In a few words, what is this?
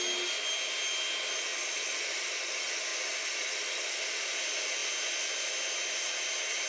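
air pump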